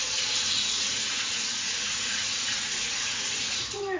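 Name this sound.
water tap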